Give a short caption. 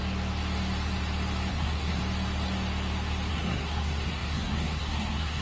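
Chrysler PT Cruiser GT's turbocharged 2.4-litre four-cylinder idling steadily. It is running again after its broken cam gear was replaced, with the valve cover still only loosely fitted.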